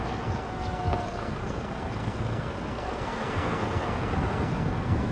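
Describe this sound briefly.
Steady engine and road noise of a car on the move, heard from inside the car.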